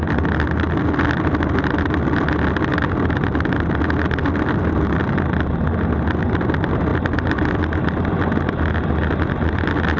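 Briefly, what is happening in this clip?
Steady loud rush of wind buffeting an action camera's microphone, mixed with the roll of urethane wheels on asphalt, as a street luge runs downhill at speed.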